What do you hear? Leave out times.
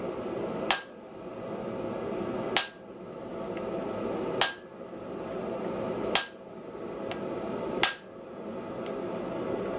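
Blacksmith's hand hammer striking a handled tool held on a glowing block of wrought iron on the anvil.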